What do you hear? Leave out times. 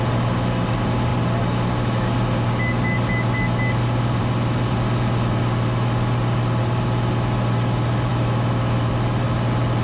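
Small airplane's engine droning steadily and loudly during a descent.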